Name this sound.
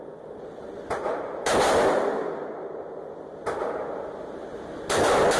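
pistol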